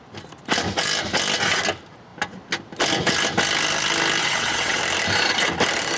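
Cordless impact driver running on a half-inch engine mounting bolt of a lawn mower deck, loosening it: a short burst about half a second in, two brief blips, then a long run of about three and a half seconds that stops just before the end.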